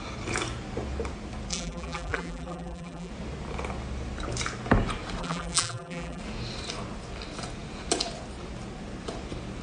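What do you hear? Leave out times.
Close-up eating and drinking sounds: sipping and slurping a thick liquid from a ceramic bowl, a spoon clicking against the bowl, and chewing pastry, as small scattered clicks and wet mouth noises.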